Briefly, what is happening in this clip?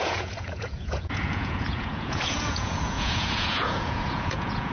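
Water sloshing around a muskie held at the shoreline.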